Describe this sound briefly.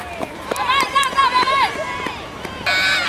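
Many high voices shouting and cheering at once, overlapping with no clear words.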